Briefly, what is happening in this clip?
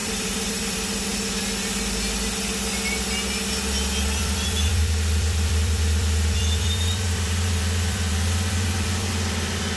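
Mori Seiki MT-1500SZ CNC turn-mill center running over a steady machine hum.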